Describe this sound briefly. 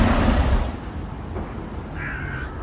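Manually controlled level-crossing barriers rising after a train has gone by, over a steady low rumble and faint hum, with several clicks and clanks as the booms come upright.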